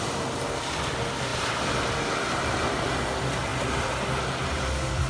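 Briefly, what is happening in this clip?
Sea surf breaking and washing up a pebble beach, with wind rumbling on the microphone.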